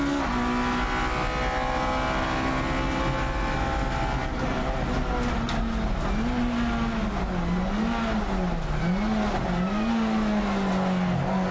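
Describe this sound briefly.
Citroën Saxo 1.6 hill-climb race car's four-cylinder engine heard from inside the cabin, revving hard and pulling up through the gears with sudden pitch steps at the shifts and quick dips and rises as the throttle is lifted and blipped through bends.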